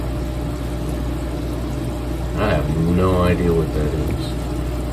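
Aquarium filter running: a steady low hum with water moving and trickling. A brief murmur of a man's voice comes about halfway through.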